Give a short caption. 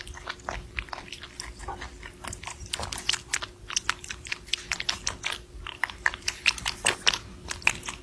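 A small rabbit chewing strawberries close to the microphone: a quick, uneven run of small crunches and clicks, with a faint steady hum under it.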